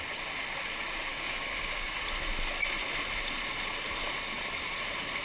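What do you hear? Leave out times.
Steady rush of a canyon stream pouring down a narrow whitewater cascade.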